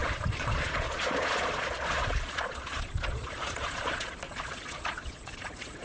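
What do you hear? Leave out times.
Water splashing and sloshing as a person wades through shallow muddy water, working a bamboo basket fish trap.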